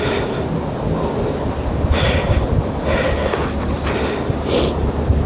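A person's breathing and sniffing close to the microphone, short quiet breaths about once a second, over a low rumble of wind or handling noise.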